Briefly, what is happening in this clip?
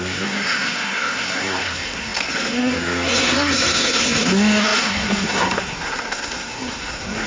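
A lifted Suzuki Jimny's engine revving up and down in repeated surges as the truck crawls through mud and onto a side-slope.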